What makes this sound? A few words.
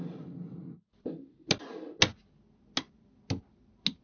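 magnetic balls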